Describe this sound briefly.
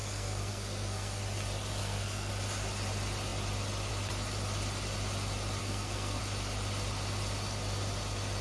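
Aquarium sump and filtration pumps running: a steady low electrical hum over a constant even hiss.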